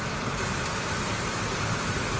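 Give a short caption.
Steady low rumble of road and engine noise inside a moving car's cabin, with tyre and wind hiss above it, growing slightly louder across the stretch.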